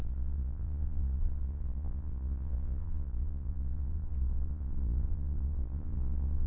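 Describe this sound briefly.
Steady low rumble of tyre, road and engine noise inside a car's cabin cruising at freeway speed.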